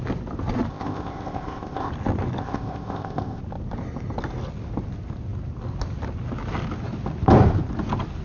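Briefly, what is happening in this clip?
Handling noise of a plastic window air conditioner being lifted and set into a window frame.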